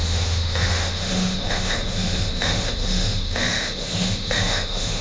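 A string wound round the steel shaft of a small DC motor used as a dynamo, sawn back and forth by hand. It gives a rhythmic rubbing rasp about once a second as the shaft spins one way and then the other, generating current.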